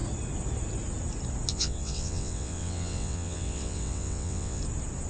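A steady high insect drone over a continuous low rumble, with a short burst of sharp clicks about one and a half seconds in.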